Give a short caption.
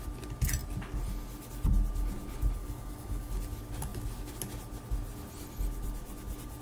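Irregular rubbing on a leather boot during conditioning and polishing, with scattered light knocks of handling, over a faint steady hum.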